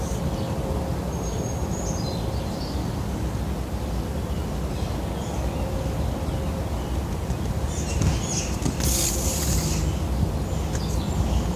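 Outdoor ambience: a steady low rumble with scattered faint bird chirps. A brief hissing scrape comes about eight and a half seconds in, and a shorter one near the end.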